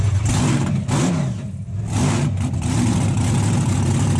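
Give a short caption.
A 1500 hp monster truck engine heard from inside the cab.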